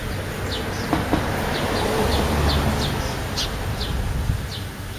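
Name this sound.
bird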